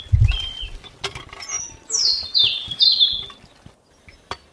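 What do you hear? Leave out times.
Small birds chirping and trilling throughout, over a light patter of water splashing from a miniature hand pump into a small pond.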